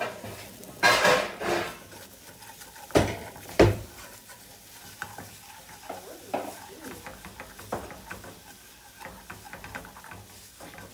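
Breakfast sizzling in a frying pan while a utensil scrapes and clatters against it. A loud scrape comes about half a second in, then two sharp knocks on the pan, then lighter clicks over the steady frying.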